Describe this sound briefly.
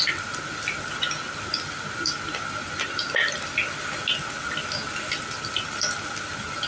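Tuna fritters shallow-frying in hot oil.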